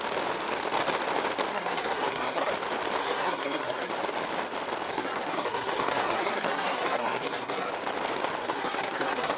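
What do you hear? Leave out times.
Steady rush of wind buffeting the microphone of a camera mounted on a motorcycle moving at road speed, mixed with the bike's road noise.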